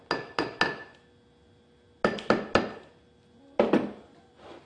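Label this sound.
rapping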